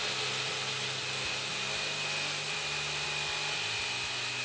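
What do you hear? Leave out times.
Handheld electric jigsaw cutting through a wooden layout fascia board, running steadily with a high whine.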